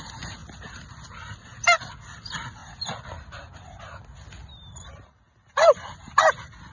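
Pit bull giving short, high whining yelps: one about two seconds in, then two close together near the end, each falling in pitch. The sound drops out briefly just before the last two.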